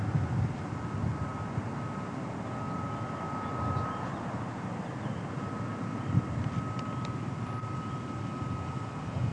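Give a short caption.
Two dogs play-fighting.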